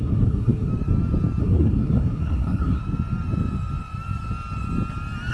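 Small DJI Neo quadcopter's propellers whining at a steady high pitch as it comes in and descends to land, the pitch drifting slightly upward near the end. Heavy wind buffeting on the microphone runs underneath and is the loudest part.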